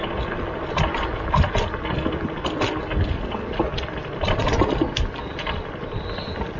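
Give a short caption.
Slidefox NT electric kick scooter rolling over an uneven surface, with frequent irregular rattling clicks from the scooter as it jolts.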